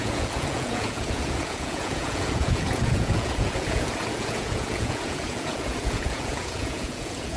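Heavy rain falling steadily, an even hiss, with a low rumble beneath that swells about two and a half seconds in.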